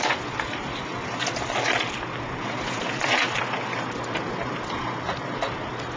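Papers rustling as they are handled on a table, in a few short bursts about two seconds apart, over the steady hiss of an old videotape recording.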